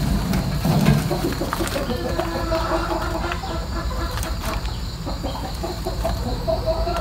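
Chickens clucking, with a louder, longer call near the end.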